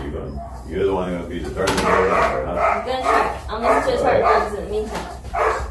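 Three-week-old Rhodesian Ridgeback puppy crying and yelping while being held, a run of pitched cries one after another.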